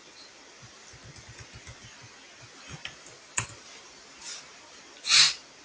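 Computer keyboard typing: a quick run of light key clicks, then a few scattered keystrokes and a sharper click, with a brief louder burst of noise near the end.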